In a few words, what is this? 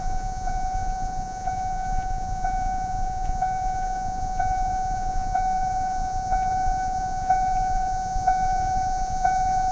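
car chime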